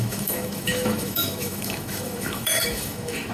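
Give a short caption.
Metal fork and spoon clinking and scraping on a plate while eating.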